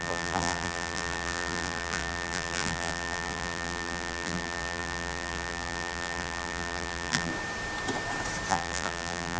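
Light clicks and scratches of fingers and a plastic glue bottle working on a thin wooden model-boat deck, with a sharper click about seven seconds in. A steady high-pitched whine and hiss runs underneath.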